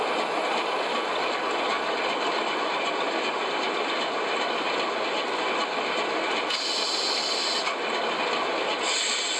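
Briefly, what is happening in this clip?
O gauge model train running on garden railway track: a steady mechanical rattle and whir from the locomotives and wagons.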